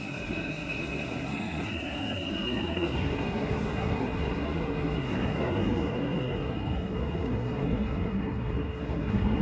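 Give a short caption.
R160 New York City Subway trains: one rumbles out of the station with a high whine that steps between two pitches.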